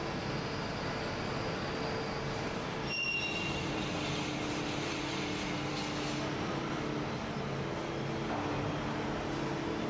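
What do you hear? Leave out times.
Production-line conveyors in a cathode-ray-tube factory running, a steady mechanical whir and rumble with a constant hum.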